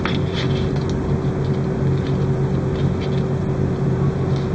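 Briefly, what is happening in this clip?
A steady low background hum.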